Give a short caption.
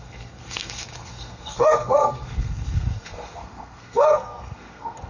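A dog barking in short sharp barks.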